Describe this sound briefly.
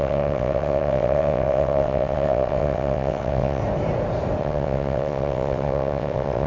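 Alstom C751A metro train running at full speed in an underground tunnel, heard from inside the car.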